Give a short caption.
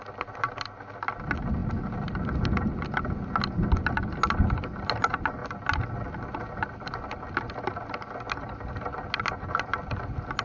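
Raindrops tapping irregularly on the car's roof and windscreen, heard from inside the car.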